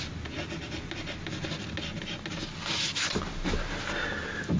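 A pencil writing on watercolour paper: faint, scratchy strokes as letters are formed, with a few stronger strokes about three seconds in.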